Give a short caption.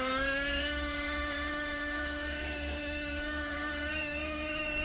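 Tamiya TG10 Mk.1 radio-controlled car's small single-cylinder two-stroke glow engine running at high revs with a steady buzzing whine.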